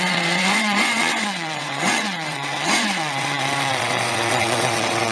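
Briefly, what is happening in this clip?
Thunder Tiger Pro-18BXS nitro glow engine of a 1/10 RC monster truck, revved up and back down several times in quick blips, settling to a steady idle between revs.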